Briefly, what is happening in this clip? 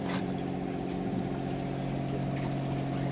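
Boat engine running with a steady hum.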